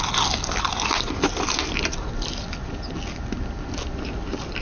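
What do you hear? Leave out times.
Close-miked chewing of French fries dipped in sauce: wet mouth sounds broken by sharp clicks.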